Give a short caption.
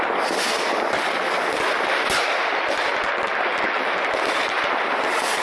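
Fireworks and firecrackers going off all over a town at once: a continuous crackle of countless bangs, near and far, with no pause.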